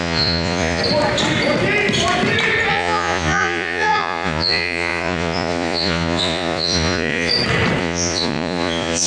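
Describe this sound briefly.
Live basketball game in a large gym: a basketball dribbled on the hardwood floor, sneakers squeaking, and players, coaches and spectators calling out indistinctly, all with gym echo.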